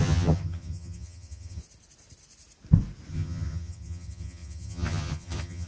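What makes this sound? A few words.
rustling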